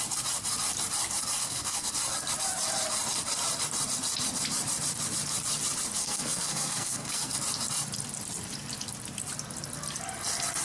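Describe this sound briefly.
A sponge scrubbing a small turtle's wet shell in quick back-and-forth strokes.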